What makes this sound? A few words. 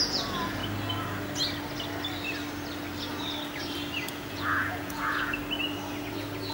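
birds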